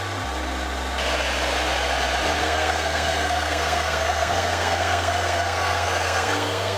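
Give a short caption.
Hand-held electric hair dryer blowing steadily.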